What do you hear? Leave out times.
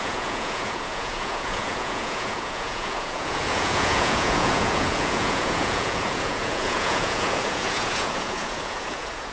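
Ocean surf breaking and washing over a rocky beach: a steady rush that swells and ebbs as each wave comes in.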